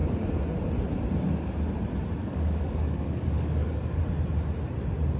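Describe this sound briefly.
Siemens Combino low-floor trams (Rheinbahn NF8U) running past on the track: rumble of wheels on rails and traction equipment.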